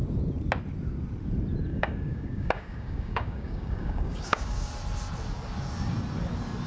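Seven sharp gunshots from a gun club, spaced irregularly, over a steady wind rumble on the microphone.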